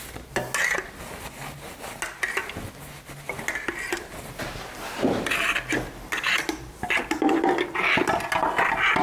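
Hand oiling of a milling machine's table slides: an oil can pumped and set down on the metal, and a rag rubbing off old oil, making scattered clicks, clinks and scuffs that come thicker and louder in the second half.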